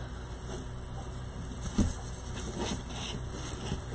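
Steady low background hum with faint rustling and one soft knock about two seconds in.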